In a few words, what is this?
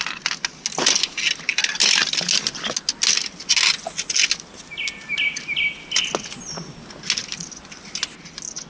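tent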